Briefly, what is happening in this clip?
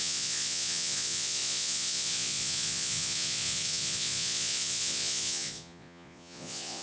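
Kitchen faucet running in a steady stream into a plastic tub in a stainless steel sink, filling it with water.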